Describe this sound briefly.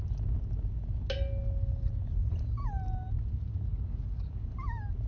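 Pet dog whining repeatedly in short, falling whimpers inside a moving Subaru BRZ, over the car's steady low engine and road rumble; the dog is anxious.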